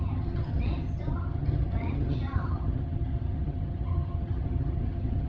Yingge Dist., New Taipei City - the train
In the train compartment, The passage between the carriage and the carriage, Binaural recordings, Sony PCM D100+ Soundman OKM II